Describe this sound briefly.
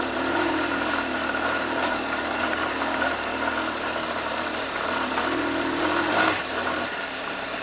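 A Hartford VR150's 150cc single-cylinder air-cooled engine running as the bike is ridden over a rough, stony dirt track, its pitch rising and falling with the throttle.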